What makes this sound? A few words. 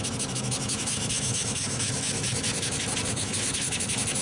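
marker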